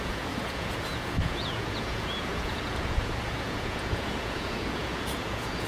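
Steady, even outdoor background hiss. A soft low bump comes about a second in, and a few faint, short high chirps follow around one and a half seconds in.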